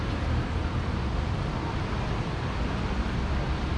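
Steady hiss of heavy rain mixed with the low rumble of city road traffic.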